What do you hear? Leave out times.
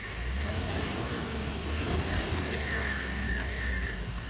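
Land Rover Range Rover L322 crawling slowly uphill over a rocky dirt trail: steady low engine hum, getting louder as it comes closer, with tyres grinding over dirt and stones and a couple of sharp knocks.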